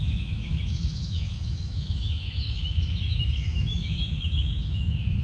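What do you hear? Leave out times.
Small forest birds chirping and singing over a low, steady rumble.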